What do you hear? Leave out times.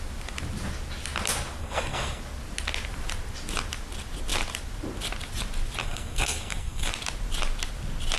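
Folded kami paper origami bat crackling and rustling in irregular sharp snaps as fingers squeeze and release it to flap its wings.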